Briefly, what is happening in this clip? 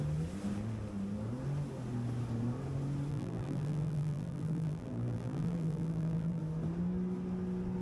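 Jet ski engine running on the water, its pitch rising and falling again and again as the throttle is opened and eased.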